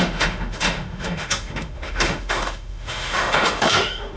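Irregular metallic clicks and knocks of a nut driver and a steel retainer bracket being worked loose from an air handler's sheet-metal blower housing, with a few louder knocks near the end.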